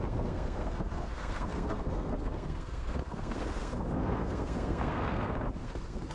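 Loud, steady wind buffeting the camera microphone of a skier moving fast down a slope.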